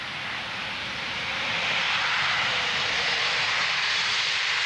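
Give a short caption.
Airbus A321neo jet airliner landing.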